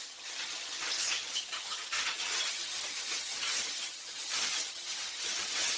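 Plastic bubble wrap crinkling and rustling as it is pulled off and bunched up by hand, with irregular louder crackles.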